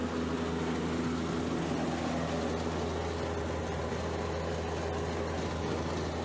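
Outdoor refrigeration condensing unit running with a steady hum from its compressor and condenser fan, back in operation after a contactor with a burnt coil was found to be the fault.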